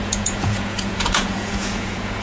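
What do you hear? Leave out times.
Typing on a computer keyboard.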